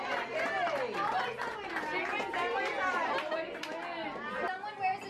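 Many people talking at once: overlapping chatter of a group of guests, with no single voice standing out.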